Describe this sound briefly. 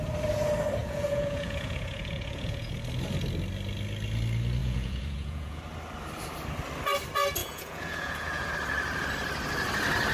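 Diesel dump truck driving up and past, its engine rising in pitch as it speeds up.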